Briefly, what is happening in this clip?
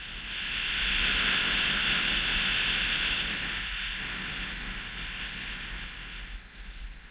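Skis sliding and scraping over groomed snow on a downhill run, with wind rumbling on an action-camera microphone.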